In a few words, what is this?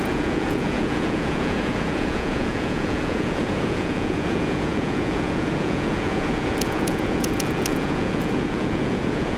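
motorcycle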